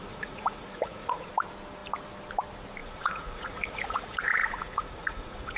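Water drops plopping irregularly into shallow standing water, about a dozen separate drips over a faint steady hiss.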